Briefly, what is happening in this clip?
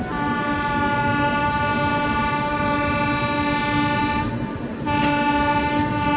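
Train horn sounding two long blasts.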